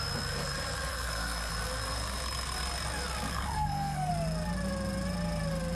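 Vintage flat-fender Jeep engine working under load as it climbs out of a deep mud rut. A low engine note rises and wavers over the second half, and over it a higher whine slides up and down, falling steeply about three seconds in.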